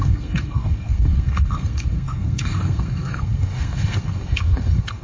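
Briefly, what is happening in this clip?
A person chewing crisp raw fruit with the mouth closed: a quick, irregular run of wet crunching clicks.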